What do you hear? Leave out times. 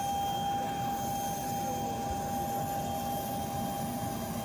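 Steady whine of a jet aircraft engine running on the apron, a constant high tone over rushing noise.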